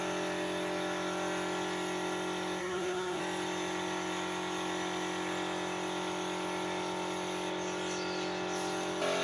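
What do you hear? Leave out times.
Air spray gun hissing steadily as it sprays paint, over a steady mechanical hum from the air supply.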